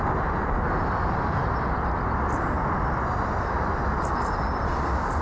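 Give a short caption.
Prussian T3 steam tank locomotive and its coaches moving slowly away in the distance: a steady, even running noise, with a few short bird chirps above it.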